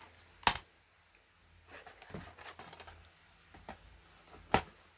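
Plastic DVD cases clacking and clicking as they are handled and set down. There is a sharp clack about half a second in and another about four and a half seconds in, with lighter clicks and rustling between.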